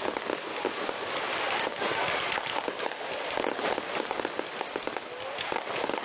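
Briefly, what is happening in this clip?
Fireworks going off in quick succession.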